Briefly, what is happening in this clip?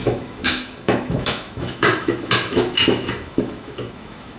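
A hex key and wrench working a bolt on a steel fan-stand bracket.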